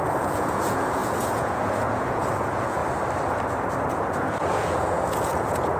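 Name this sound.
bracken rustling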